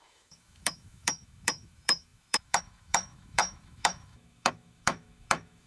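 A hammer striking a wooden pole fence rail, about a dozen blows at roughly two a second. The early blows carry a high metallic ring that dies away in the later ones.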